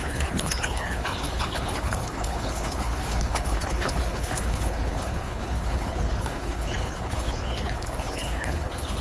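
Pit bull puppy gnawing and chewing on a raw chicken wing, giving scattered wet clicks and crunches, over a steady low rumble.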